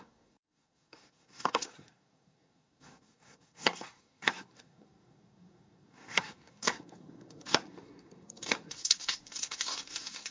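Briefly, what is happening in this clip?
Kitchen knife cutting Yukon gold potatoes on a plastic cutting board.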